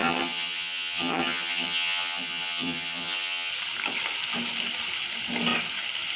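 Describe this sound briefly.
Vegetable Manchurian balls deep-frying in oil on a low flame: a steady sizzle of bubbling oil, with several sharp knocks along the way.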